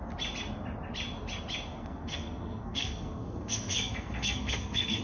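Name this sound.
robin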